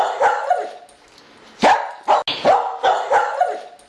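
A dog barking: a quick run of short barks, a pause of nearly a second, then more barks in quick succession.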